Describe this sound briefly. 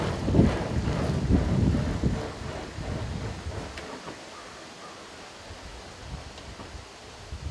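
Low rumble of wind buffeting the microphone while a pedal-powered velomobile rolls away on asphalt.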